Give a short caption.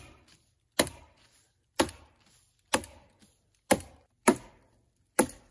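Hammer tacker stapling house wrap to the wooden framing of a door opening.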